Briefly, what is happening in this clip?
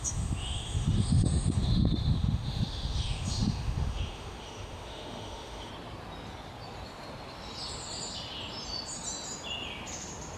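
Several songbirds chirping and singing in short high phrases throughout, as a woodland bird chorus.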